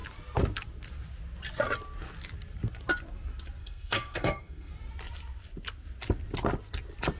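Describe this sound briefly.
Wooden pestle pounding plantain mash in a wooden mortar.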